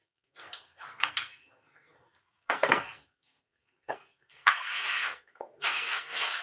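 Handling noises from wire-stripping work: a few clicks and a knock, the loudest about two and a half seconds in, then two stretches of rustling near the end.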